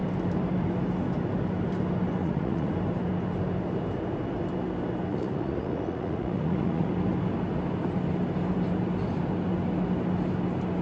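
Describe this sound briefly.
Cabin noise inside a Boeing 737-800 airliner: a steady rush of air and CFM56 engine noise with a constant low hum.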